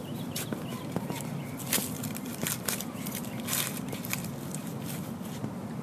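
A hand trowel digging into dry soil: irregular scrapes and crunches of dirt, dying away near the end.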